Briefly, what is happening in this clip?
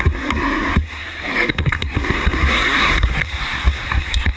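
Dirt bike engine revving up and dropping back again and again as it is ridden round a dirt track, with heavy wind buffeting on the microphone and short knocks throughout.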